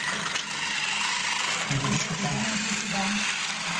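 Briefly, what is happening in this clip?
Motorised plastic toy dump truck running along its plastic track: a steady, dense rattling clatter of its small motor, gears and wheels on the plastic.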